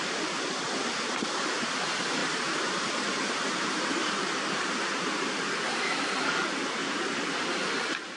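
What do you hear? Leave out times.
Steady, even hiss with no clear pitch, like wind noise or rushing water.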